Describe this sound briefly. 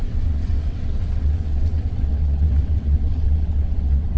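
Ford F-150 pickup driving slowly over a dirt forest road, heard from inside the cab: a steady low rumble of engine and tyres on the dirt.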